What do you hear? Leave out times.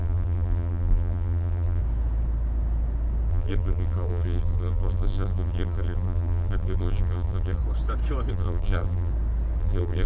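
Steady low drone of a MAN truck cab at highway cruising speed, engine and road noise heard from inside.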